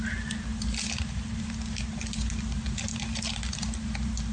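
Plastic packaging crinkling and rustling in hands as a small bagged item is unwrapped: irregular sharp crackles and clicks over a steady low hum.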